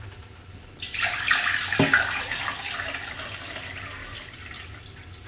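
Water poured from a dehumidifier's plastic water tank into a glass measuring jug, starting a little over half a second in, strongest early and tapering off towards the end, with a single click partway through.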